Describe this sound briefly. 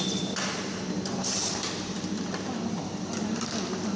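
Automatic sticker labeling machine running: a steady motor hum from the conveyor and label applicator.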